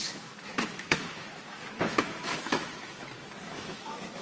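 Boxing gloves landing on a sparring partner at close range: about five sharp punch impacts, in two quick pairs about one and two seconds in and one more a little later, over gym noise.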